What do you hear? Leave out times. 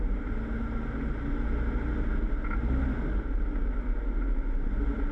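Jeep Wrangler's engine running at low, gently varying revs as the Jeep drives an off-road course, under a heavy low rumble, heard close up from the front bumper.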